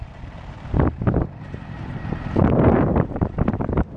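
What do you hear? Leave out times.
Wind buffeting the microphone on a moving motorcycle in uneven gusts, over the bike's riding noise.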